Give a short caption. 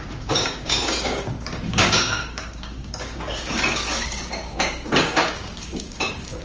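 Café crockery and cutlery clinking and clattering at irregular intervals, a few clinks ringing briefly.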